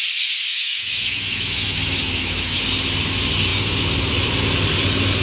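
A flock of sociable weavers chattering in fast, high chirps. From about a second in, a low steady rumble comes in underneath and slowly grows louder.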